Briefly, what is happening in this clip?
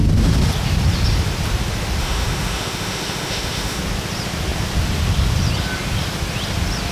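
Outdoor ambience: a low steady rumble with faint, scattered bird chirps.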